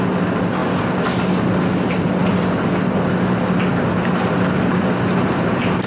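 Steady low background noise with a faint steady hum underneath: room tone, with no distinct event.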